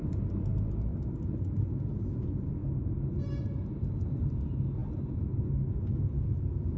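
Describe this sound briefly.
Steady low engine and road rumble heard from inside a moving car's cabin.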